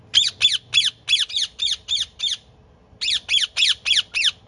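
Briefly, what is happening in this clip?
Indian ringneck parakeets squawking.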